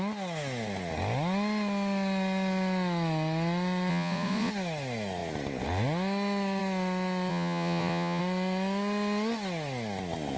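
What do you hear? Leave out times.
Husqvarna 550 XP G Mark II two-stroke chainsaw making repeated crosscuts in a frozen spruce log.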